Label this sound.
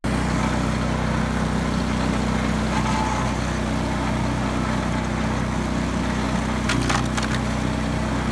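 log splitter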